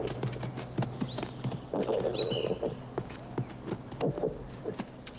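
Night forest sounds from a film soundtrack: scattered clicks and snaps with rustling in undergrowth, and a few short high calls that dip in pitch and then hold.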